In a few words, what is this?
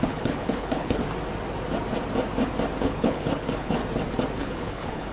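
pencil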